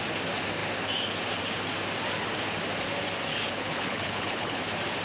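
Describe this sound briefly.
Rain pouring down steadily: an even, unbroken hiss.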